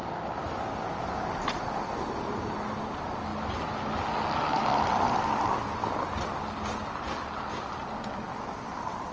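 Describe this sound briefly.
Tram running on its rails.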